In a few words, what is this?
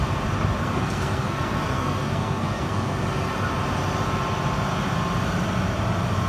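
construction machinery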